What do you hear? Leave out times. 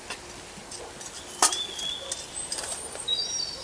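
Spoons clinking and scraping against soup bowls while people eat, with a few short bird chirps over a steady outdoor background.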